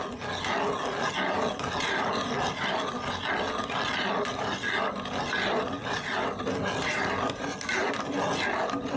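Wooden spoon stirring custard mixture in a pan, scraping the bottom in a rough sound repeated a few times a second; the stirring is kept up without stopping so the milk and custard powder thicken.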